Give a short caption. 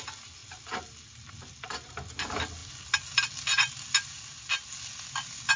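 Diced vegetables sizzling in hot olive oil in a cast iron skillet while a spoon stirs them, scraping and clicking irregularly against the pan.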